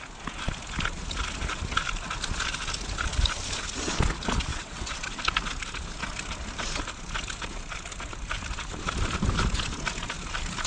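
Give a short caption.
Mountain bike trail noise: tyres rolling over dry dirt and fallen leaves, with frequent small clicks and rattles from the bike over bumps and a low rumble.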